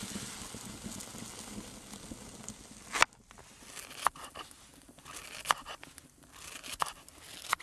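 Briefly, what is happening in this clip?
Kitchen knife cutting bacon and mushrooms on a wooden board.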